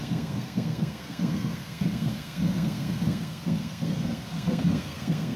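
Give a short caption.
Several hand-held firework fountains (carretilles) on correfoc devils' forks hissing and crackling as they spray sparks.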